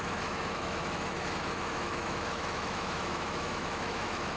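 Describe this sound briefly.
A crane engine running steadily under load as it hoists a wrecked car on its chain.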